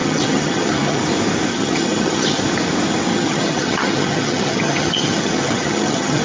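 Steady outdoor background noise, an even rumbling hiss, with a sharp click a little past halfway and a short high chirp about a second later.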